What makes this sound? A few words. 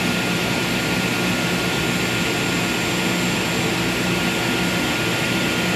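table saw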